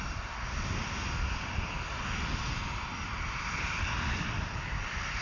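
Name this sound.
propeller aircraft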